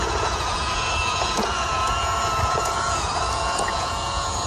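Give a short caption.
Small motor and gearbox of a handmade remote-controlled miniature tractor whining steadily as it pulls a heavily loaded trolley, over a low rumble. A few sharp clicks.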